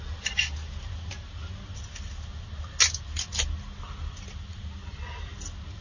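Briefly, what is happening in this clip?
Scattered light clicks and taps of a kitchen knife working an onion in the hand, peeling and trimming its papery skin.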